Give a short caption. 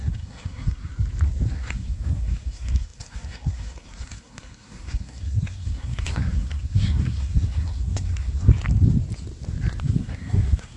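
Wind buffeting the microphone in an uneven low rumble, with footsteps crunching on a stony dirt road as people walk.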